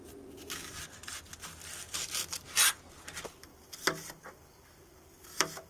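Chef's knife slicing through a white onion on a plastic cutting board, with the blade sawing through the flesh and knocking sharply against the board several times, loudest about halfway through.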